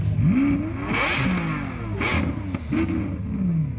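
Car engine revved in several blips, its pitch rising and falling repeatedly, with two louder blasts of exhaust noise in the middle, over a steady low drone of engines running.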